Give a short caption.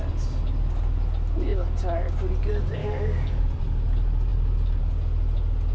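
Kenworth rollback tow truck's diesel engine running as the truck pulls up and stops.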